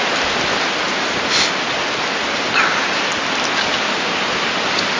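Steady rushing of moving water, an even hiss with no rhythm.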